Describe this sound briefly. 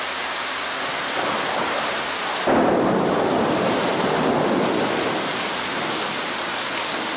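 Heavy rain pouring steadily on leaves and paving.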